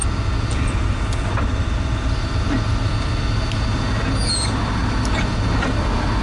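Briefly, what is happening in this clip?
Steady low rumble, with hand-tool work on the intake piping and hose clamps.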